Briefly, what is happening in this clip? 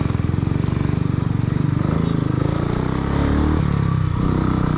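Royal Enfield Classic 350's single-cylinder engine running as the motorcycle rides off into traffic.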